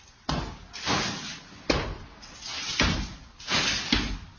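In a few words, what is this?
racket hits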